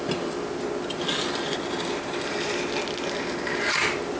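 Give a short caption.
Large metal spatula scraping buttercream across the rim of a stainless steel cake ring, with soft scraping and three sharp metal clicks.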